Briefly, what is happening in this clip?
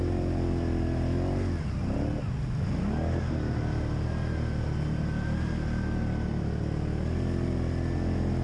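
Can-Am ATV engine revving up and down repeatedly as the quad pushes through deep muddy water.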